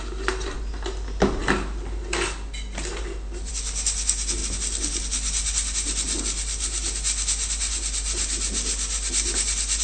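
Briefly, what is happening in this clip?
A few knocks and clatter as a plastic blender grinder jar is handled.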